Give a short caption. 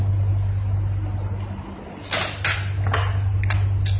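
Metal baking tray and saucepan being handled on a kitchen counter.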